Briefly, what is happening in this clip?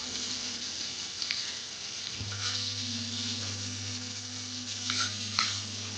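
Food sizzling in a frying pan, with a spatula stirring and scraping against the pan.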